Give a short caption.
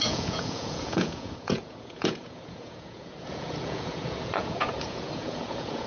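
Hammer striking a safety shoe.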